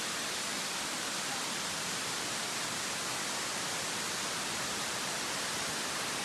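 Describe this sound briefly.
Large waterfall cascading over rock.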